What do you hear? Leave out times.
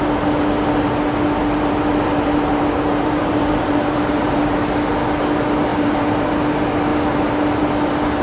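Stationary WAP-7 electric locomotive running its auxiliaries: a steady machine hum with one constant low droning tone.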